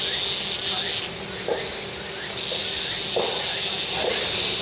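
Outdoor ambience: a steady high hiss, with three short sharp knocks or clicks spread through it.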